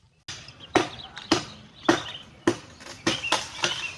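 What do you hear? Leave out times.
Chopping strikes on wood.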